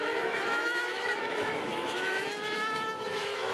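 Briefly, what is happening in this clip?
Several motorcycle-engined kartcross buggies racing together on a dirt track. Their engines rev high, overlapping, with pitches rising and falling as they accelerate and ease off through the corners.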